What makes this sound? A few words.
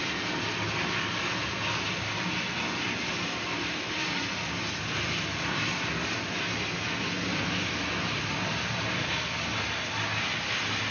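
hissing noise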